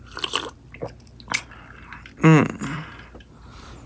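Mouth sounds of sipping and chewing from a glass of Shirley Temple: scattered small wet clicks, then about halfway through a short voiced sound that dips and rises in pitch, the loudest moment.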